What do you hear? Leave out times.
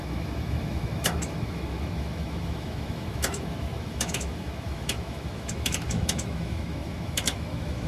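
Gas furnace running with a steady low hum, with scattered sharp clicks now and then.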